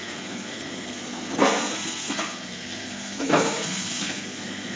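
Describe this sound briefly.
Automatic terminal crimping machine with a vibratory bowl feeder running, a steady buzzing hiss underneath.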